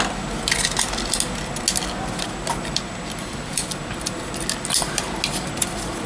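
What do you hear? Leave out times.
A thin metal blade and a plastic pick prying a glued display off a Xiaomi Mi A2 Lite's frame, making scattered small clicks and scrapes as the adhesive gives.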